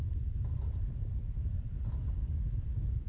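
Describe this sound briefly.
Gas wok burner running with a loud, steady deep rumble under a wok of noodles being stir-fried, with a few faint clinks of the steel ladle against the wok.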